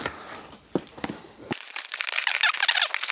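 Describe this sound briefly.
Corrugated cardboard box flaps being pried and torn open at a stapled top seam: rustling, scraping and tearing cardboard with scattered sharp clicks.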